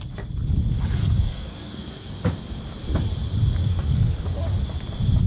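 Night insects such as crickets trilling steadily, with frogs croaking in low bursts that come and go. A few faint clicks sound near the start.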